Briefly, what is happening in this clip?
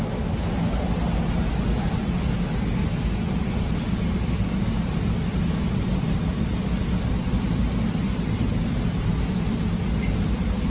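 Steady running noise of a CTA 5000-series rapid-transit car heard from inside the car: a constant low rumble of wheels on rails and traction motors as the train travels between stations.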